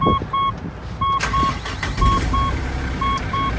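Mitsubishi Pajero's dashboard warning chime beeping in short pairs, about one pair a second, with the ignition switched on. A low engine rumble comes in about one and a half seconds in as the engine starts.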